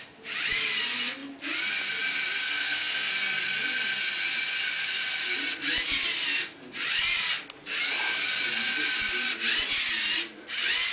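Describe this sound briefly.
LEGO Mindstorms NXT robot's electric drive motors and gear trains whining as it drives, cutting out briefly many times and spinning up again each time.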